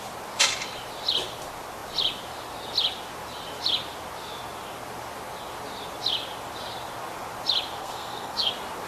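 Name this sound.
bird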